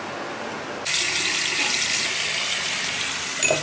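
Bathroom sink faucet running water into the basin, a steady hiss that gets louder and brighter about a second in. A short knock comes near the end.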